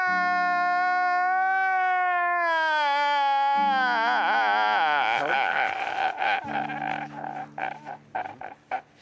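A man's long, high-pitched wailing cry, held for about four seconds, then wavering and breaking into a run of short sobbing gasps through the second half. Steady low tones sound underneath and shift a few times.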